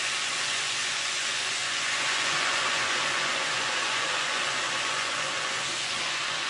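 Pork and carrots sizzling in a hot pot as soy sauce is poured in: a steady hiss.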